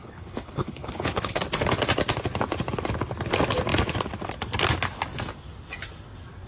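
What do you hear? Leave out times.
Rapid light clicks and taps of kitchen utensils.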